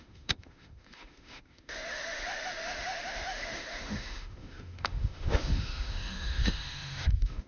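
Baitcasting fishing reel being cranked, a steady whir for about two and a half seconds, with sharp clicks before it and knocking, rubbing handling of the rod and reel after it.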